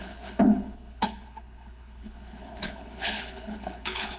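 A paint can knocks down onto the cast-iron transmission case about half a second in, with a lighter knock soon after. Then a paint brush scrubs paint onto the casting in a few short, scratchy strokes.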